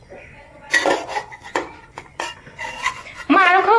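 A metal spoon clinking and scraping against a small metal pot as a toddler eats, in several sharp clinks. Near the end, a short wavering vocal sound from a person.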